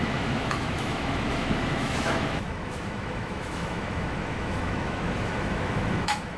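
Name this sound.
dishes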